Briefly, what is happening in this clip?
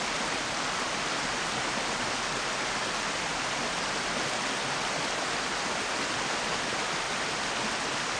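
Small creek running: a steady, even sound of flowing water.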